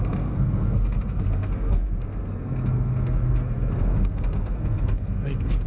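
Car cabin noise while driving: a steady low engine and road rumble, with a hum that swells for a second or so midway and a scatter of light ticks.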